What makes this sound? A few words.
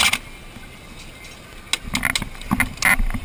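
airsoft gun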